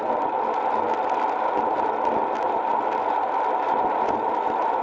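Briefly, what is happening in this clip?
Steady rushing wind and road noise from a road bike riding at speed, picked up by a bike-mounted action camera, with a few brief low bumps.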